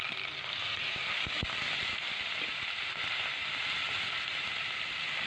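Ginger-garlic paste hitting hot oil with fried onions and cumin, crackling and spattering in a loud steady sizzle that starts suddenly as the paste goes in.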